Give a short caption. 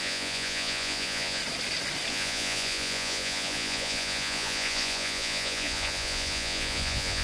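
River water flowing steadily.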